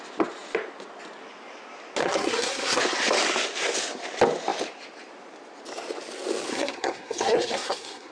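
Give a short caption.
Cardboard perfume gift box being opened by hand: several spells of paper and cardboard rustling from the box and its tissue wrapping, with sharp knocks and clicks of the lid and box between them.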